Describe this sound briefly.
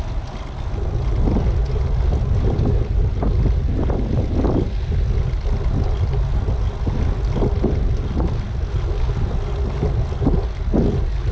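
Wind buffeting the microphone of a camera on a moving bicycle: a steady low rumble, with frequent small knocks and rattles from the bike going over the road.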